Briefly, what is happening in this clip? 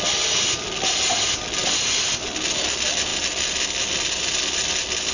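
Automatic drilling and tapping machine at work, its spindle cutting into the workpiece under coolant nozzles.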